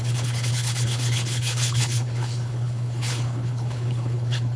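Felt-tip metallic marker rubbing on a black tag, quick back-and-forth scribbling strokes for about two seconds, then a single stroke a little later. A steady low hum runs underneath.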